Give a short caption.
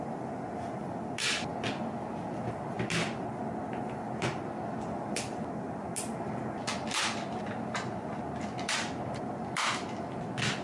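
Plastic magnetic building tiles clicking sharply as they snap together.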